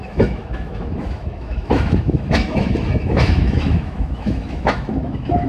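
Passenger train's coaches running on the rails as it pulls out of the station, the wheels knocking over rail joints at uneven intervals over a steady low rumble.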